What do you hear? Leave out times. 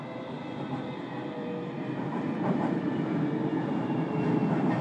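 Interior running sound of a JR Kyushu 305 series EMU motor car: the Toshiba permanent-magnet motors and VVVF inverter whine in several tones that fall slowly in pitch as the train slows. Underneath is a steady wheel-on-rail rumble with a few clicks from rail joints.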